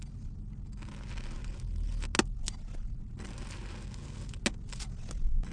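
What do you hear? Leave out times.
Kitchen knife slicing through pressed blocks of kinetic sand.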